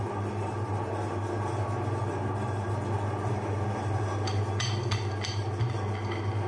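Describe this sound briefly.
Electric meat grinder motor running with a steady hum.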